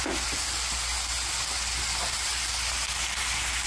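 Pork belly sizzling on a hot granite stone slab: a steady hiss of fat frying.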